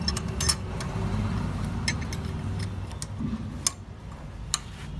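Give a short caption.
Scattered light metal clicks and taps as a cut steel horn mounting plate is fitted into place against a motorcycle's frame, over a steady low rumble.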